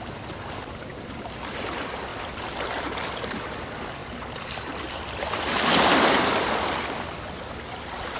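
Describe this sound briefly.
Small sea waves washing against a rocky shore.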